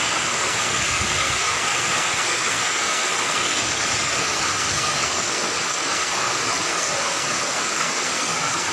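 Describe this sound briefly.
Heavy rain pouring steadily, a dense, even hiss of downpour that never lets up.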